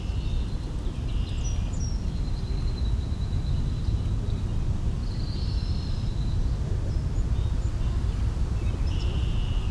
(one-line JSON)
{"title": "Villeray—Saint-Michel—Parc-Extension, Montreal, QC, Canada - Parc Jarry", "date": "2022-05-20 10:03:00", "description": "Recorded with Usi Pro at Parc Jarry with Zoom F3", "latitude": "45.54", "longitude": "-73.63", "altitude": "51", "timezone": "America/Toronto"}